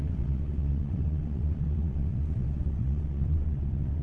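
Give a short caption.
Jet airliner's engines at takeoff power heard from inside the passenger cabin: a loud, steady low rumble through the takeoff roll and climb-out.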